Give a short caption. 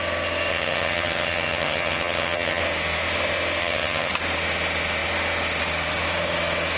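John Deere 110 backhoe loader's diesel engine running steadily as the machine works its loader bucket and moves about.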